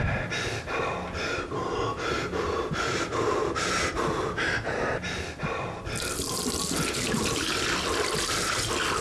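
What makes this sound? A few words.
water tap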